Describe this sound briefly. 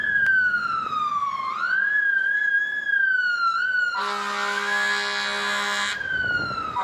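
Fire truck siren wailing, its pitch rising and falling.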